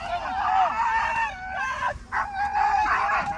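A dog yelping and shrieking in distress during a dog attack, in two long bouts of wavering high cries; the second bout starts about two seconds in.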